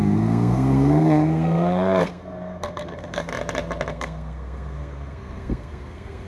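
A car engine accelerating hard, its pitch climbing steadily, cut off abruptly about two seconds in. A quieter engine hum with a quick run of sharp crackles follows.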